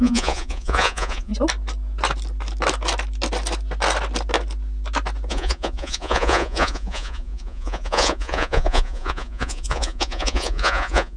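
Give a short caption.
Makeup brushes and small plastic and cardboard items being picked up and set down in a drawer tray: an irregular run of light clicks, taps and rustles.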